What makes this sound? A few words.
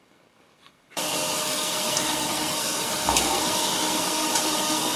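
cylindrical grinder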